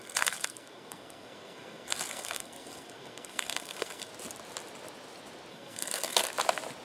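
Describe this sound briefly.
Bark being peeled from a freshly felled log: irregular cracks and snaps, with a few longer tearing rips as strips come away.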